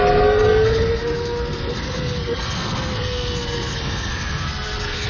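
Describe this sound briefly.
Kawasaki Ninja ZX-25R's 250cc inline-four engine running at very high revs on track, its pitch climbing and falling again and again as the bike accelerates and slows through the gears.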